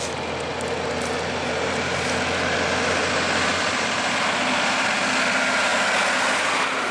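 Heavy-haulage prime mover pulling a loaded low loader, its diesel engine and tyres growing steadily louder as it approaches.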